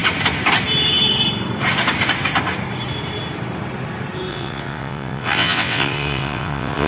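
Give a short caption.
Motorcycle and scooter engines running at low revs, with a scooter riding past and a few short bursts of noise.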